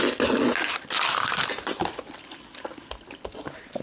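Close-up wet slurping and sucking of Jello shots and Jello strips being eaten fast, in busy bursts for the first two seconds, then softer mouth smacks and clicks.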